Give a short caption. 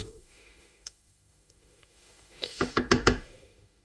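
Wooden spoon stirring chicken in a thick peanut sauce in a slow cooker's ceramic crock, knocking against the pot now and then.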